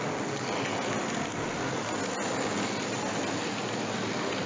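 Steady, even hall noise of a model railway exhibition, with a model train running on its layout.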